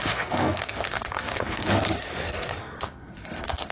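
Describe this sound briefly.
Foil booster-pack wrappers crinkling and rustling as a stack of packs is handled and shuffled.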